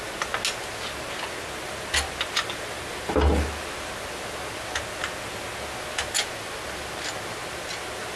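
Scattered light clicks and taps of hand tools and engine parts being handled on a workbench, with one louder knock about three seconds in.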